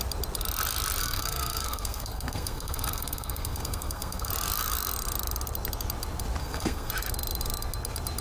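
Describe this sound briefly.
Ice-fishing spinning reel clicking in short stretches as the line is worked against a heavy hooked lake trout, over a steady low rumble.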